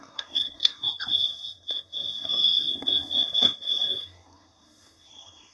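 Indian ringneck parakeet whistling: one long high steady whistle lasting about three and a half seconds, mixed with quick sharp chirps and clicks, then a faint short call near the end.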